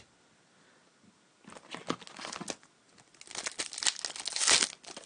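Foil Pokémon booster-pack wrapper crinkling and being torn open, in rustling bursts that start about one and a half seconds in and are busiest and loudest near the end.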